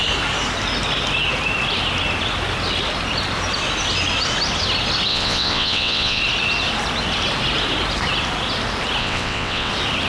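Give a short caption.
Creek water running steadily.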